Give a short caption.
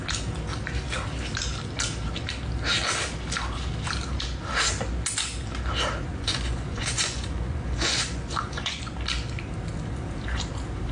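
A person biting and chewing pieces of bone-in spicy chicken: many short, irregular clicks and smacks, over a steady low hum.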